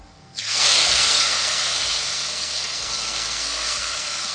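Boiled chopped beetroot and its cooking water hitting hot oil in a kadai: a loud sizzling hiss starts suddenly about half a second in and slowly fades.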